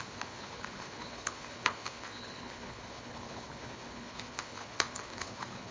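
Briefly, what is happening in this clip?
Rabbit chewing hay.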